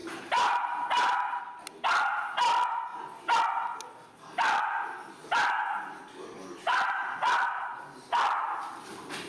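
Dog barking over and over in a steady rhythm, about one sharp bark a second.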